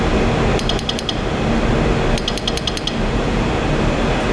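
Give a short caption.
Hydreon RG-11 optical rain sensor clicking out its drop-detection pulses in three quick bursts of rapid ticks, set off by a fingertip touching its dome, over a steady low hum.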